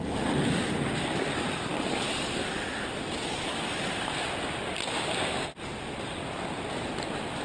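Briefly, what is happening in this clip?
Ice hockey play heard from the goal: a constant rasp of skate blades scraping the ice, with sharp clacks of sticks and puck now and then.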